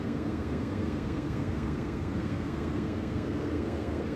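Steady low rumble and hum inside an MTR Q-Train metro car as it starts to pull away from the platform.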